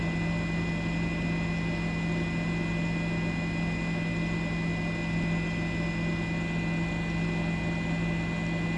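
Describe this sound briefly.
A steady, unchanging electrical-sounding hum with a few constant tones, one low and strong and others higher and fainter.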